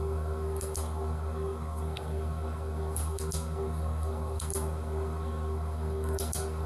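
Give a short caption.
Acebeam Rider RX EDC flashlight clicked by hand.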